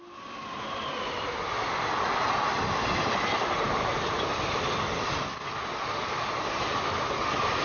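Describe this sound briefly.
An express passenger train hauled by a WAP-4 electric locomotive passes close by at speed, its wheels clattering over the rail joints in a loud, steady rush.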